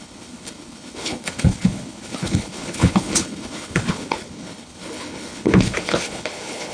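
Hands handling a cardboard toy box, making scattered light taps, rubs and knocks as it is turned around. A firmer thump a little before six seconds in is the box being set down on the table.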